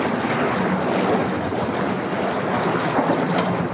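A boat engine idling steadily: a low, even hum under a constant wash of noise.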